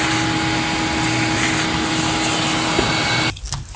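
Vacuum cleaner running with its hose held to a dryer's outside vent, sucking lint from the clogged exhaust duct as a steady rushing hum. The sound drops off sharply about three and a half seconds in.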